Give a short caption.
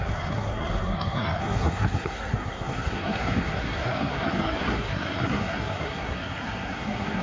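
John Deere 5210 tractor's three-cylinder diesel engine working under steady load as it pulls a 32-disc hydraulic harrow through stubble, with wind buffeting the microphone.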